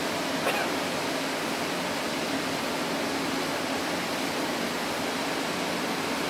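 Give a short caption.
EP09 electric locomotive standing at the platform with its ventilation blowers running: a steady rushing hiss over a low hum.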